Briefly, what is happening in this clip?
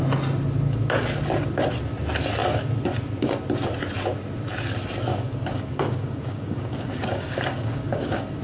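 A metal fork stirring and scraping flour into creamed butter and sugar in a plastic bowl, with irregular clicks and scrapes against the bowl.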